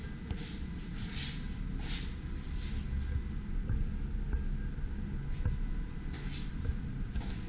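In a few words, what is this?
footsteps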